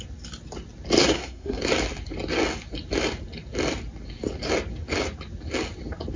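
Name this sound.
chewing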